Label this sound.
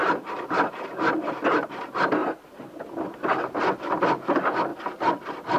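hand tool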